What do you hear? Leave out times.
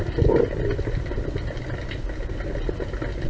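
Underwater, a low rumble of water with faint clicks.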